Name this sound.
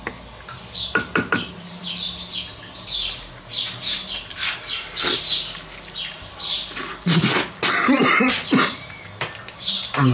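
cough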